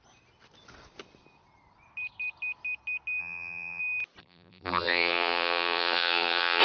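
A laser level detector gives a few short high beeps and then a steady tone about a second long, the tone signalling that it sits on the level laser line. Then a Makita circular saw spins up with a rising whine and runs cutting through an oak post.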